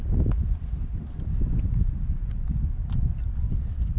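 Wind buffeting the microphone in a low, steady rumble, with a few faint plastic clicks as the folding arms of a Hubsan Zino drone are swung open.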